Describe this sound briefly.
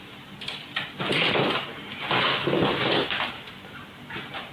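Bamboo birdcage rattling and a cloth rustling in several short bursts as a green junglefowl is caught inside the cage with the cloth.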